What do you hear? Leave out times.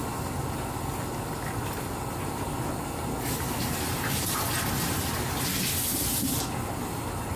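Pork, potato and onion stew in thickened gravy simmering in a pan, bubbling steadily.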